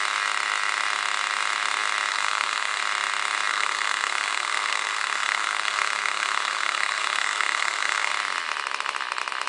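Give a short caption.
Nitro glow engine of a Junior 60 radio-control model plane running with a high-pitched whine.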